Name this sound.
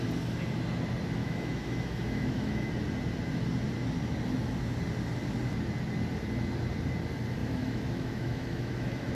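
air conditioner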